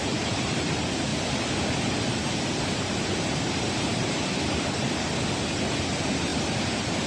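Loud, steady rush of a white-water torrent pouring out of a rock tunnel into a gorge. It cuts off abruptly just before the end.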